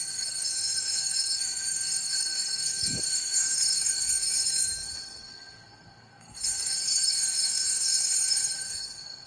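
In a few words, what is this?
altar bell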